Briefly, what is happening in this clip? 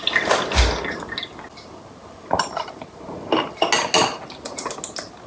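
Espresso poured from a small cup into a tall glass of milk.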